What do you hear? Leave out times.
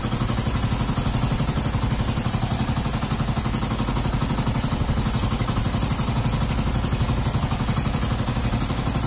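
Motorized outrigger fishing boat's engine running steadily at a constant speed, loud and close, with an even hiss over it and no change in pitch.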